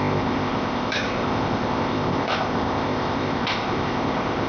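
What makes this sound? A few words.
juggling club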